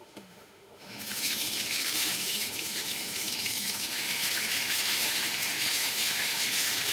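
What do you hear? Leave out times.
Raw chicken wings worked by hand with salt in a plastic bowl in a stainless-steel sink: irregular squelching, rubbing and clicking.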